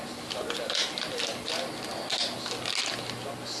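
Handling noise of plastic wrestling action figures in a toy wrestling ring: faint rustling with a few sharp clicks, one about a second in and a louder one near three seconds.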